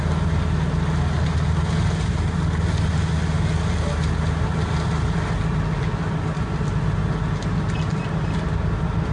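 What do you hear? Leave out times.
Fire engine's engine running steadily to drive its hose pump: a constant low drone, with wind rumbling on the microphone and faint distant voices now and then.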